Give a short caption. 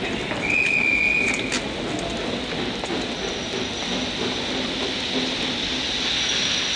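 Steam locomotive blowing off steam, a steady hiss under a crowd's murmur.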